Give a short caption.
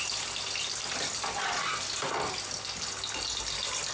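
Hot oil sizzling steadily in a cast-iron frying pan while fried fish steaks are lifted out with a metal slotted spatula and slid into a pan of gravy, with a few short scrapes and knocks of the spatula.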